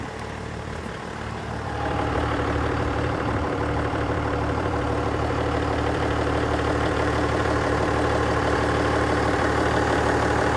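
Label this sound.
diesel engine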